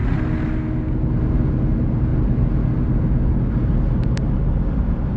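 Steady road and engine noise inside a service truck's cab cruising at highway speed, with a low hum under a wash of tyre and wind noise.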